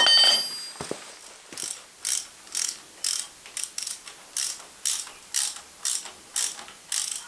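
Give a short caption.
Mechanical post jack being ratcheted up under a vehicle's front bumper: a few metal clanks with a short ring.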